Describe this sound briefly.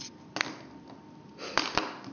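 Plastic wrestling action figures knocking against a hard tiled floor as they are played with: several sharp clacks.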